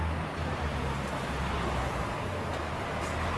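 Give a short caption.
Busy city street traffic: cars and taxis driving past, a steady low rumble of engines and tyres.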